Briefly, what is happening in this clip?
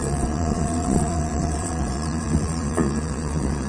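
L&T-Komatsu PC200 tracked excavator's diesel engine running steadily under digging load.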